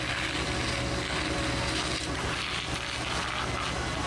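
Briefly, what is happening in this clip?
Fire crackling and snapping as a static caravan burns, fully ablaze, over a steady low hum.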